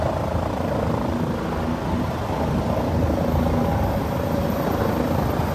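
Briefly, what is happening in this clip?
Medical transport helicopter lifting off.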